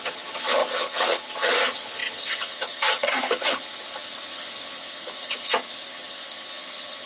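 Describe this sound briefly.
Birch plywood panels and small tools handled on a wooden workbench.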